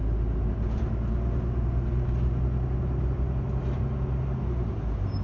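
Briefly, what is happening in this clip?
A Volvo bus's engine and road noise heard from inside the cabin, running steadily as the bus drives along.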